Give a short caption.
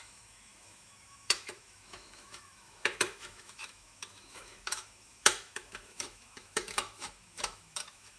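A metal spoon scraping and knocking against a stainless steel idli stand as steamed idlis are prised loose from their moulds, in irregular clinks with a few longer scrapes.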